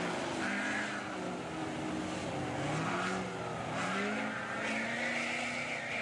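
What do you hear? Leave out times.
Engine of a lifted Ford Super Duty mud truck on tractor tires revving up and down again and again.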